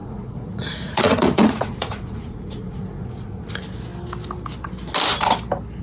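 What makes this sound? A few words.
handling noise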